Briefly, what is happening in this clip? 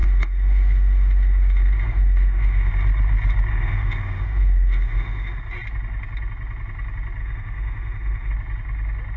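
Polaris RZR Turbo side-by-side's turbocharged engine running under changing throttle, its pitch rising and falling.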